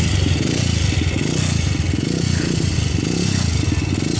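Motorcycle engine running close by, its rapid exhaust beat swelling and easing about once a second.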